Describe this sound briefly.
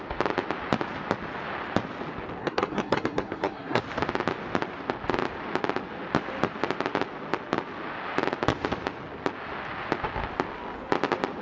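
Fireworks display: aerial shells bursting in quick succession, a dense run of sharp bangs that keeps going without a break.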